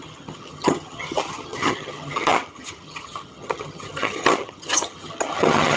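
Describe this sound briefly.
A delivered parcel being unwrapped by hand: the packaging crackles and crinkles in a string of sharp snaps.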